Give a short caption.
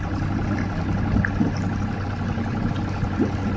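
Mercury 90 outboard motor running steadily at low idle speed, a constant low hum.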